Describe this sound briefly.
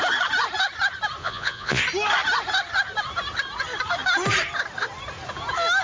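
Many overlapping voices, like a crowd laughing.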